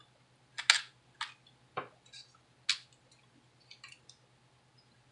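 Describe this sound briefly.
Scattered small, sharp clicks and ticks of a metal precision screwdriver tip and plastic smartphone housing parts knocking and snapping as the back frame is taken apart, about a dozen irregular clicks, faint, over a low steady hum.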